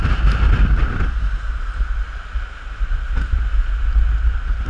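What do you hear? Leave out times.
Massey Ferguson tractor engine running steadily as it tows a waterlogged quad bike through mud, with wind buffeting the microphone. Louder rattling bursts come and go.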